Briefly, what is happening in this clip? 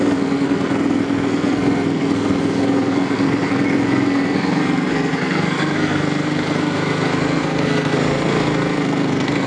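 2011 Honda CRF250R's single-cylinder four-stroke engine catching on a cold kick-start and running at a steady idle, through an FMF titanium exhaust. The idle note shifts slightly a couple of times.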